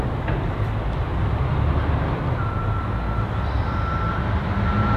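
Steady low rumble of a running vehicle engine, and from about halfway through a high single-pitched beep repeating about once a second, the pattern of a vehicle's reversing alarm.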